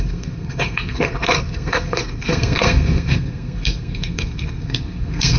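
Metal worm-drive hose clamp being wrapped around a PVC pipe fitting and tightened with a nut driver: a run of light, irregular clicks and rattles, the sharpest about two and a half seconds in.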